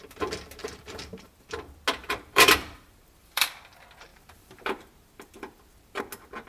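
Scattered clicks and knocks of a screwdriver working at screws in a Sub-Zero BI-36 refrigerator's interior, with parts handled around the drawer rails. The loudest knock comes a little under two and a half seconds in.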